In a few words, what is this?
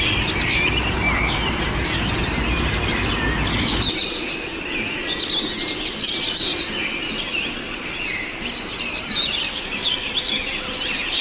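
bird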